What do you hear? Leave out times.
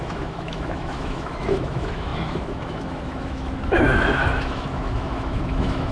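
Outdoor wind and water noise on the microphone.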